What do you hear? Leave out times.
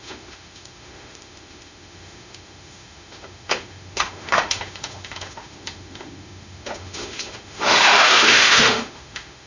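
Precision screwdriver and hands at work on the plastic underside of a ThinkPad X230T: scattered clicks, taps and knocks as screws are driven in during reassembly.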